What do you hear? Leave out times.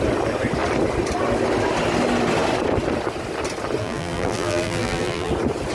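Wind and road noise on the open upper deck of a moving double-decker tour bus, with the bus engine running low underneath and city traffic around.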